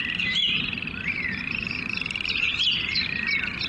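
Rainforest wildlife chorus: a steady, fast-pulsing high trill of calling animals, with short whistled chirps and swooping calls repeating over it.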